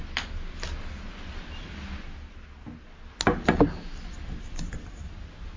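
Small plastic balls dropping into plastic cups and onto the table: a few light clicks, then a quick clatter of three or four hollow knocks about three seconds in.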